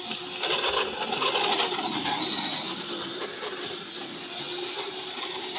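Joysway US-1 RC speedboat's electric motor whining as the boat runs across the water, with the hiss of its hull spray; the whine wavers slightly and gets louder about a second in.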